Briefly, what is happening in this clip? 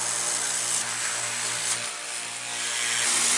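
Woodworking machinery in a wooden cable drum factory running loudly.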